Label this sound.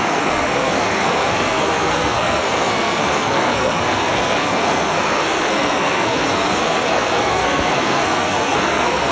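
river rapids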